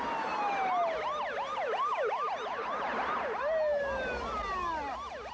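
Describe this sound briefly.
Many police car sirens sounding at once, overlapping: fast yelping cycles mixed with slower wails that sweep down in pitch.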